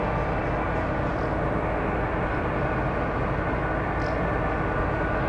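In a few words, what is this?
ship engine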